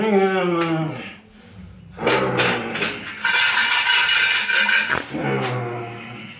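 A man's voice making drawn-out, wordless guttural calls, with a harsher, raspy stretch in the middle that is the loudest part.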